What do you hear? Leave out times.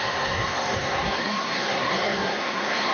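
Dyson V6 Absolute cordless stick vacuum running steadily with its small hard-floor head on a laminate floor: a steady high whine over a rushing airflow.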